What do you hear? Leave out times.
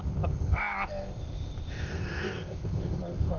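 Yamaha V Star 1300 V-twin motorcycle idling with a steady, even low pulse.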